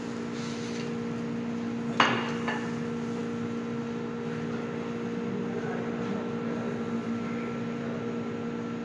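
Steady hum of kitchen equipment, with one sharp clatter of kitchenware set down on the counter about two seconds in and a lighter knock just after.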